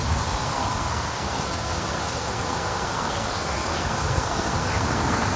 Morasko, Deszczowa roads - two trees
standing between two birches in rather athletic gusts of wind. thousands of tiny leaves spraying a blizzard of subtle noise and pulsating rustle. 120 degrees.